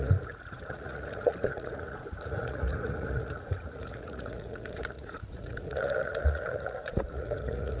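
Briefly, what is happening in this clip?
Small waves washing onto a sandy shore, with wind buffeting the microphone.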